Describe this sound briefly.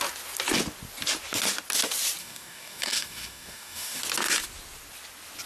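A bag of chrome guitar tuners being handled and put into a guitar case.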